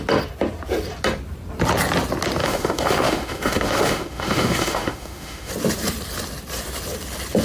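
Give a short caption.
Plastic packaging bags crinkling and rustling as a new wiring harness is pulled out and unwrapped.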